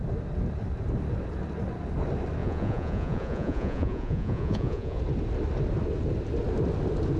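Steady, loud wind rumble buffeting a body-worn action camera's microphone on a moving electric motorbike.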